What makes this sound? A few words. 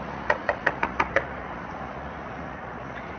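knocking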